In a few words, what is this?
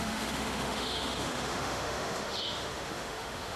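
van engine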